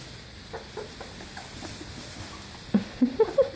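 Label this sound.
puppy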